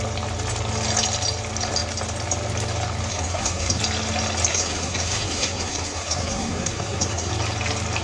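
Muri pakoras deep-frying in hot oil in a steel kadai: a steady, dense crackle and sizzle of bubbling oil as pieces are lowered in, over a steady low hum.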